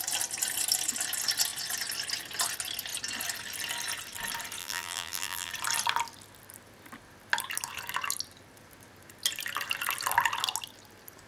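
Cold tap water poured from a jug into a saucepan, splashing steadily for about six seconds, then stopping and coming again as a brief splash and a second short pour while the amount is topped up to a measured 400 ml.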